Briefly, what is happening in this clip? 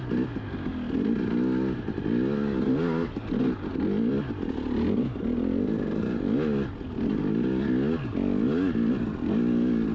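KTM 300 XC-W TPI two-stroke enduro engine being ridden hard, revving up and dropping back over and over.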